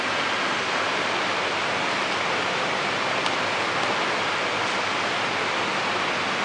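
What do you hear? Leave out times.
Steady, even hiss of background noise with no speech.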